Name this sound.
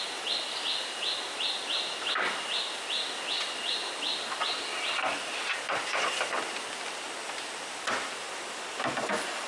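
chirping call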